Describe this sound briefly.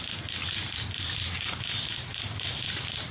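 Macaques eating fruit close by, with scattered wet smacks and clicks of chewing and handling over a low steady hum.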